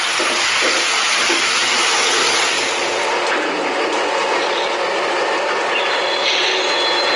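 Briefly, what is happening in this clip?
O gauge model trains, including the Lionel Polar Express high-speed set, running on three-rail track: a steady rolling rush of wheels on rails, with a few held tones from the locomotives' onboard sound.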